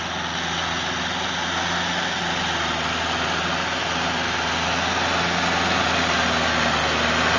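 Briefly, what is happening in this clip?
Kubota L5018 tractor's diesel engine running steadily under load while pulling a rotary tiller.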